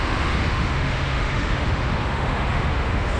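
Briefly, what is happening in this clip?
Steady highway traffic noise of passing cars and trucks, heard from a moving bicycle, with a dense low rumble of wind on the microphone.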